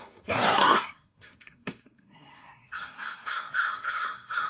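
A sharp thump, then crows cawing: one loud harsh caw about half a second in, and a quick series of about six caws near the end.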